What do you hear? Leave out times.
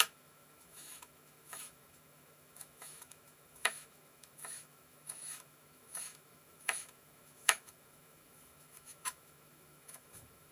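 Kitchen knife cutting carrot into thin strips on a wooden cutting board: irregular sharp knocks as the blade meets the board.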